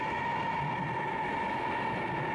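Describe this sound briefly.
Chinese CRH high-speed electric train running past along the platform as it arrives: a steady rushing rumble with a steady high-pitched whine over it.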